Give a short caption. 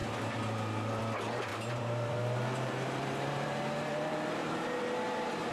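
Toyota AE86's dry-sump 4A-G engine running under load while being run in, heard from inside the cabin, its pitch drifting up and down gently with the revs.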